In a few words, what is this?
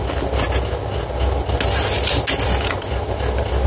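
paper pages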